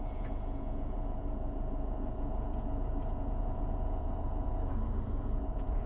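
Homemade garden-railway locomotive running along its track at steady speed: a steady mechanical hum from its drive over a low rumble, with a few light clicks.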